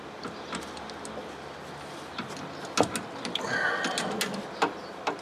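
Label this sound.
ratchet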